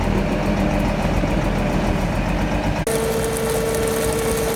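A heavy-machine engine runs steadily for about three seconds, then the sound changes abruptly to a Dazzini TCI260VH quarry chain saw running its cutting chain down through a vertical cut: a steady whine with hiss.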